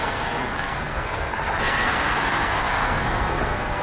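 Steady rushing hiss of skating: ice skate blades scraping and gliding on the ice, mixed with wind rushing over the microphone of a camera worn by the skater, a little louder from about one and a half seconds in.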